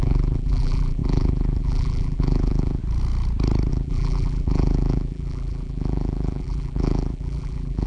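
Domestic cat purring: a steady low rumble that swells and fades in a regular rhythm, about twice a second.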